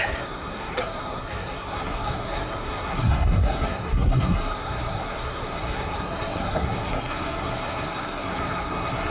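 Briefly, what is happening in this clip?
An off-road 4x4's engine idling steadily.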